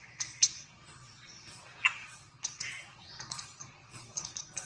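Scattered sharp, irregular clicks and small crackles of a baby macaque biting and handling a piece of fruit.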